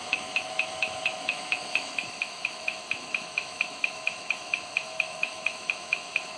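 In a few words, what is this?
laptop computer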